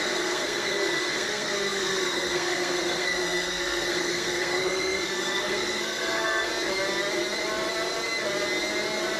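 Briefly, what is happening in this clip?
A superkart's 250cc two-stroke engine at racing revs, heard close up from on board. Its high, buzzing note climbs in pitch over and over and drops back between climbs as the kart accelerates, changes gear and slows for corners.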